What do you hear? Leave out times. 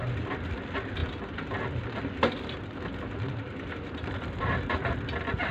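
Wind rumbling on the microphone and road noise from a moving two-wheeler, with scattered clicks and rattles.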